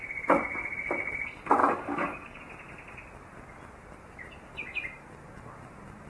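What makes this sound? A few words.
wood handling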